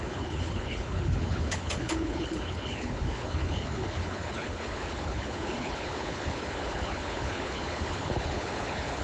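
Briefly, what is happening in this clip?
Steady rain with thunder rumbling low.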